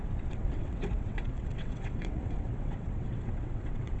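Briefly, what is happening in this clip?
Hands working at a tied bag to open it.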